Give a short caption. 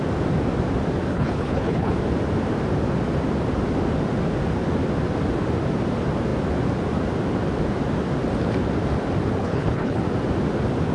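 Steady rushing of creek water, an even noise with no pauses.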